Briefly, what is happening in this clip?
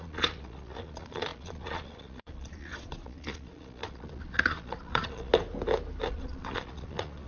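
Close-up crunching and chewing of lumps of wet chalk: repeated sharp bites and crunches mixed with moist mouth sounds. There are a few very brief breaks in the sound where clips are joined.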